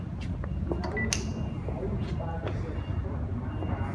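Low, steady room hum with a few faint clicks and taps, one sharper click about one and a half seconds in.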